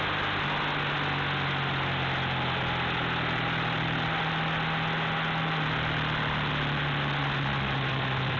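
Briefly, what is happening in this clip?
Triumph Thruxton's air-cooled parallel-twin engine pulling around a racetrack, its note slowly rising and falling with the throttle through the corners, under a steady rush of wind and road noise on the onboard microphone.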